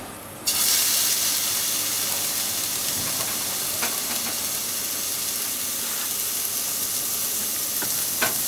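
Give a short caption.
Pork belly cubes sizzling in a hot nonstick frying pan.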